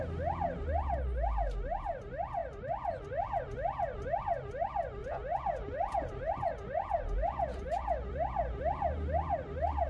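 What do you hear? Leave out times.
Ambulance siren on a fast yelp.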